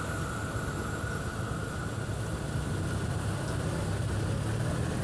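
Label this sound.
road traffic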